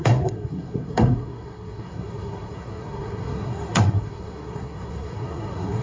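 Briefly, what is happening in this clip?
Several sharp, irregularly spaced knocks on timber framing as a crane-hung steeple roof is set onto its tower.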